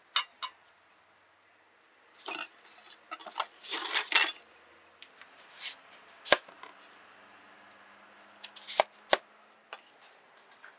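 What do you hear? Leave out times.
Kitchen knife cutting peeled green mango on a wooden cutting board.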